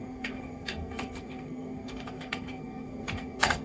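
Keys tapped one by one on a computer keyboard at an unhurried pace as a web address is typed in, with one louder key strike near the end.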